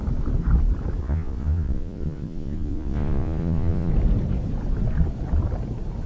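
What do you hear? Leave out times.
Volcanic eruption rumbling deep and continuously.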